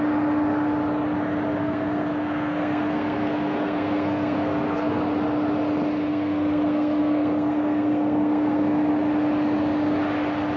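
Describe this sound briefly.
Indian Railways electric locomotive's machinery running inside the engine.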